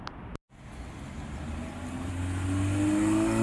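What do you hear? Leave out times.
City street traffic in several short clips cut together.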